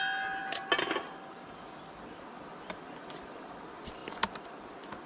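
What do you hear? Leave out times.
A small metal cooking pot clanks down onto the pan supports of a portable butane gas stove and rings briefly with several clear tones.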